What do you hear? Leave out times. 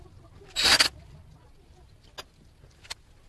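Cordless drill-driver run in short bursts, about a dozen times, spinning down the terminal nuts on LiFePO4 cell terminals, with light handling of the wires between bursts.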